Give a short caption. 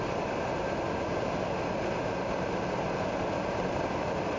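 de Havilland Canada DHC-3 Turbo Otter's turboprop engine and propeller, heard from inside the cockpit, running steadily in flight: a constant drone with a thin, steady high whine above it.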